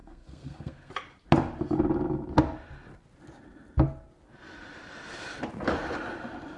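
Wooden board being handled and set down on a bench: a few hard knocks about one and a half, two and a half and three and a half seconds in with scraping between the first two, then a longer rustling, rubbing sound near the end.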